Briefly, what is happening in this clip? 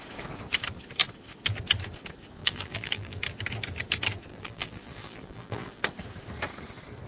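Typing on a computer keyboard.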